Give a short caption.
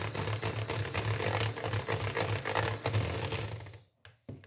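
Electric hand mixer running, its steel beaters whisking apple purée and clattering against a ceramic bowl with many rapid ticks over a steady motor hum.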